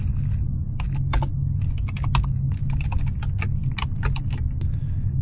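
Typing on a computer keyboard: a run of irregularly spaced key clicks over a steady low hum.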